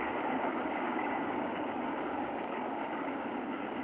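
Steady vehicle rumble with no distinct events, easing slightly in level.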